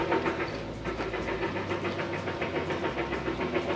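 A machine running steadily with a fast, even pulse.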